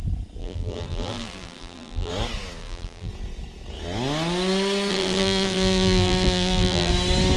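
A two-stroke chainsaw revs up to full throttle about four seconds in, after a low rumble, and holds a steady high-pitched run. Its pitch dips slightly and a rough crackle joins in near the end as the chain bites into wood.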